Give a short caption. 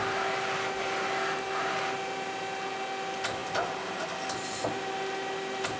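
Daewoo Puma 10HC CNC lathe running under power.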